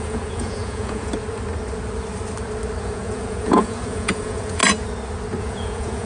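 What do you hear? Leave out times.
Honeybee colony buzzing in an open hive, a steady hum.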